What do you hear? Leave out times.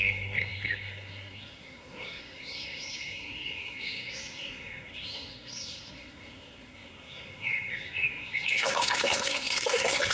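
Birds chirping in short, repeated calls.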